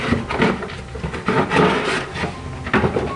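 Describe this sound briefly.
Irregular rustles, taps and scrapes of a small cardboard box being handled and a paper envelope being taken out of it, over a low steady hum.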